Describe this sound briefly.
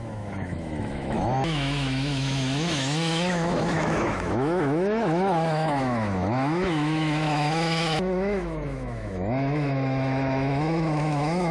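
Small two-stroke engine of an RC car revving up and down as the car is driven.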